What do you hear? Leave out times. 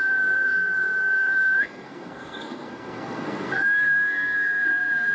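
A person whistling one long, steady, high note, a short pause.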